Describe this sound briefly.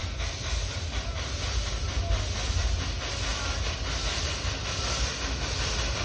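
1907 Baldwin steam locomotive approaching slowly, steam hissing from its open cylinder cocks over a regular chuff of exhaust. The hiss grows louder as it nears.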